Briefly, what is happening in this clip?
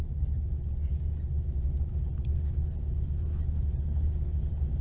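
Mercedes-Benz coach engine running steadily at cruising speed, a low rumble heard from inside the passenger cabin, with road noise.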